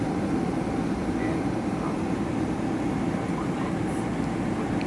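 Steady cabin roar inside a Boeing 767-300ER in flight: the jet engines and the rush of air past the fuselage, holding an even level.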